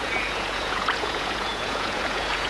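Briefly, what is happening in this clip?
Shallow stream flowing over rocks, a steady, even rush of water, with a few faint short ticks scattered through it.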